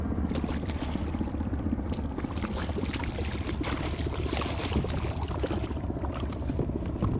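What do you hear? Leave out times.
Wind rumbling on a head-mounted camera microphone over moving water.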